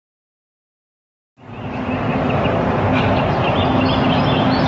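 Dead silence for about a second and a half, then outdoor ambience fades in: small birds chirping in short calls over a low, steady hum.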